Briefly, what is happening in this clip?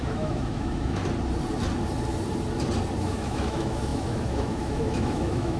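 Steady hum and hiss of a charcoal table grill's overhead exhaust hood running, with faint background chatter.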